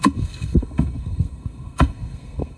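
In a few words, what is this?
mortar and pestle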